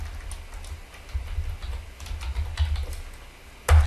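Computer keyboard typing: scattered light key clicks, then one sharper, louder keystroke just before the end as the command is entered.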